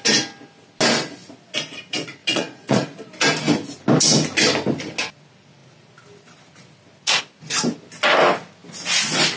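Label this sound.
drill and clecos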